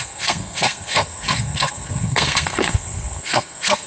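Sharp taps, about three a second, as a small plastic bottle is tapped and shaken to scatter bait onto the ground. A thin, steady high-pitched insect whine runs underneath.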